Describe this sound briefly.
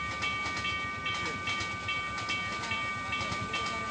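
A level-crossing warning alarm rings in a fast, even pulse throughout.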